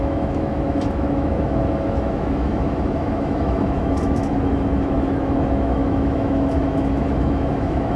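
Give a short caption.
Running sound inside a JR E231 series electric train's motor car at about 88 km/h: a steady rumble of wheels on rail with a steady hum from the traction drive.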